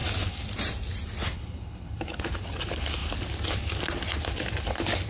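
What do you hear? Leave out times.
Bubble wrap and plastic packaging crinkling and tearing as it is cut with a utility knife and pulled away by hand, in irregular crackles with a few sharp snaps.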